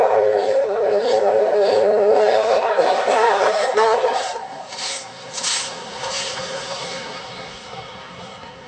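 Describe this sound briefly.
Steam locomotive 3265's whistle: a brief toot.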